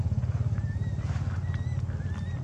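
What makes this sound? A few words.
monkey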